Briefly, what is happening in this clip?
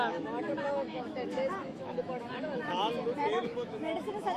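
Several people in a crowd talking at once, overlapping voices with no single clear speaker: speech only.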